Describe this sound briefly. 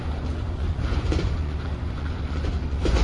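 Cabin ride noise of an Alexander Dennis Enviro400 double-decker bus under way: a steady low engine and road rumble with a faint steady whine, broken by knocks and rattles from the body as it runs over the road.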